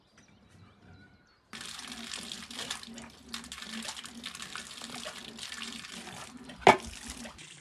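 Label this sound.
running water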